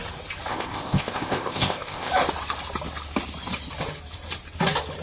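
Irregular wet slaps and splashes of live fish flapping in a seine net held in pond water as the catch is handled by hand.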